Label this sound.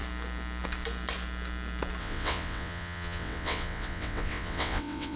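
cleaning rod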